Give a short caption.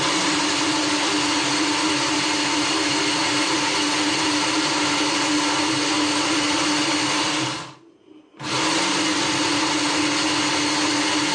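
Electric Black+Decker blender motor running a grinder jar of dry rice, with a steady whine over the grinding rush. It is run in four long bursts with three short stops, chopping the rice into coarse granules rather than powder.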